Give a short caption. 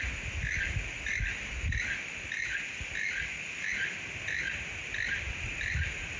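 Keel-billed toucan singing.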